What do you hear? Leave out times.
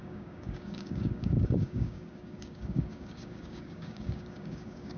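Die-cut cardstock puppet pieces being handled, pressed out of their sheet and folded: irregular crisp rustles and clicks of stiff card.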